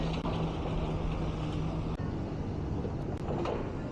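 A heavy diesel engine running steadily with a low hum, over a continuous bed of outdoor noise; the hum drops away about halfway through.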